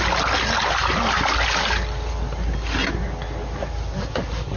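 Water sloshing and trickling for about two seconds, then quieter, with a few light knocks.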